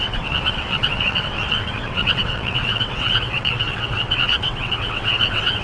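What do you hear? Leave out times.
A chorus of frogs calling continuously in a rapid, pulsing trill, with a low rumble underneath.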